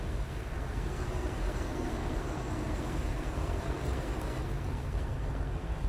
Troyes, France - Cathedral bells
The cathedral bells ringing ten, from the museum. These bells are heavy and old, but it's only an heap of terrible cauldrons. Linkage are completely dead, it's urgent to make works inside the bell tower. A sad bell ringing, this could be better.